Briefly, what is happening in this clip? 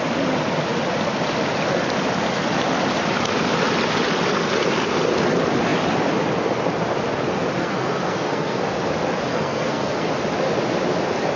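Shallow rocky creek running: a steady rush of water flowing over and between stones.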